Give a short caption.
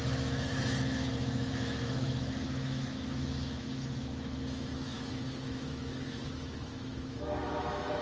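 Long Island Rail Road DE30AC diesel-electric locomotive running past close by.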